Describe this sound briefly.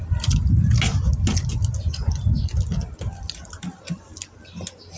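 People chewing and eating green papaya salad by hand, with many small, irregular clicks and ticks, some of them fingers picking at a metal tray. A low rumble comes and goes underneath.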